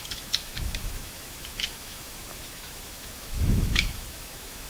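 Light plastic clicks and handling as a Samsung TV remote's circuit board is fitted back into its plastic housing, with a louder dull bump about three and a half seconds in.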